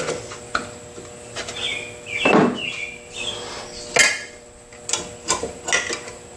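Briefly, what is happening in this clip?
Scattered metal clicks and taps from hands working loose the carburetor and throttle linkage parts of a Lawn-Boy mower engine, with a faint steady hum underneath.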